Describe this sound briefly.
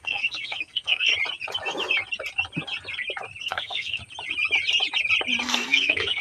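A flock of 12-day-old broiler chicks peeping together in a dense, unbroken chorus of high chirps.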